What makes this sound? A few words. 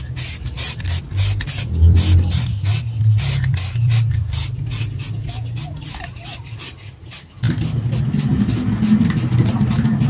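spray can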